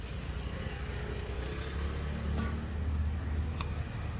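Low rumble of a motor vehicle going past, swelling to its loudest about two to three seconds in. A couple of light knocks are heard in the middle of it.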